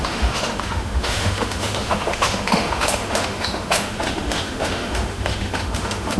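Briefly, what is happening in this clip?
A lion cub suckling from a baby bottle: irregular wet sucking and smacking clicks throughout.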